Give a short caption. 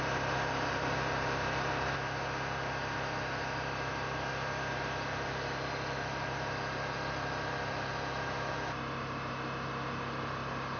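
Military aircraft engines running on an airfield flight line: a steady, fairly loud hum of many tones over a rumble.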